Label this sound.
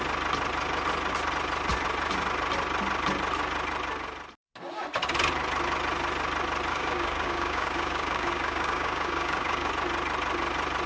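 tractor engine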